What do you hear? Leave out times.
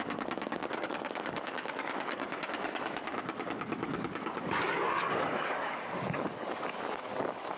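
Automatic machine-gun fire in rapid bursts.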